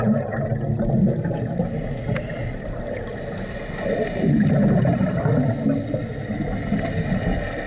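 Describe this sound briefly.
Scuba diver breathing through a regulator underwater. A high hiss on each inhale alternates with a rumbling gurgle of exhaled bubbles.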